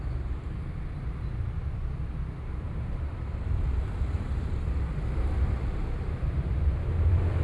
Linsen Rd., Taoyuan - in front of the underpass
in front of the underpass, Hours of traffic noise, Sony PCM D50 + Soundman OKM II